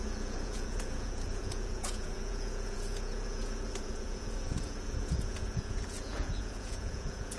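A steady background drone: a low hum with a continuous high-pitched whine above it. Scattered light clicks and a few soft low thumps, loudest between about five and six and a half seconds in, run over it.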